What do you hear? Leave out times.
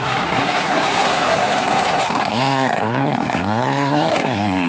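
Rally cars at full throttle on a gravel stage, engines revving up and dropping back again and again through gear changes as they pass, over the hiss of tyres and sprayed gravel.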